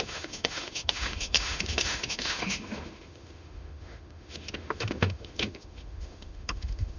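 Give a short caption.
Rock and gritty dirt scraping and clattering in several bursts as a chunk of jasper is worked out of the ground and handled.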